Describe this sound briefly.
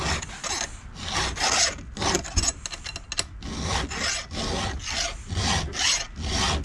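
A round file rasping across the cutters of a chainsaw chain in quick, repeated hand strokes.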